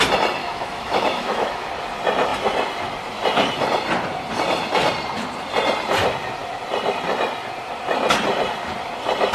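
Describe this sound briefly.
JR Freight EF210 electric locomotive passing close by with a long train of Koki container flatcars.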